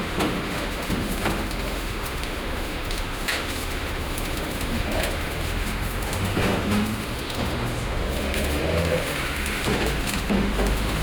Schwäbisch Gmünd, Deutschland - Street in front of a shopping center
The street in front of the shopping center "City Center" an a rainy afternoon.